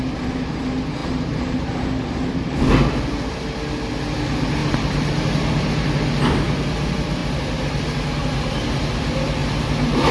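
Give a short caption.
MAN TGS 26.320 garbage truck's six-cylinder diesel running steadily to drive the hydraulic bin lifter as it raises and tips a wheelie bin.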